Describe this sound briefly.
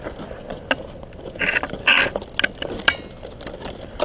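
Ice axe picks and crampons striking and biting into hard snow and rime on a steep gully.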